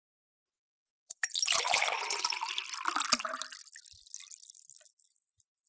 Sound effects > Objects / House appliances
pouring-water-into-glass
Liquid splashing into a glass. Recorded with Zoom H6 and SGH-6 Shotgun mic capsule.
glass, kitchen, pour, water